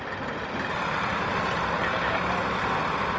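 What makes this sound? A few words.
tractor engine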